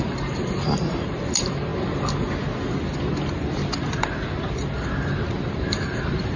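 Handling sounds of an oil filter housing cap as its rubber O-ring seal is pried out of the groove by hand, with one sharp click about one and a half seconds in and a smaller one a few seconds later.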